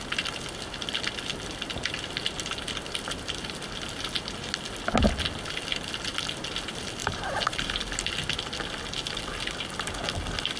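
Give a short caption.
Underwater ambience over a rocky seabed: a steady faint crackle of scattered clicks, with a few low, muffled thumps.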